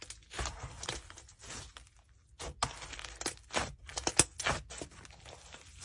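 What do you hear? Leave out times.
Hands squeezing and kneading a thick slime, giving irregular sticky crackles and pops in clusters.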